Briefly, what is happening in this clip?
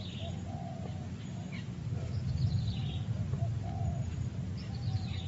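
Wild birds calling.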